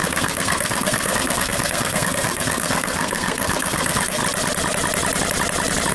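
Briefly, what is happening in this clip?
Retrol HM01 single-cylinder four-stroke model engine running steadily, a rapid, even mechanical clatter.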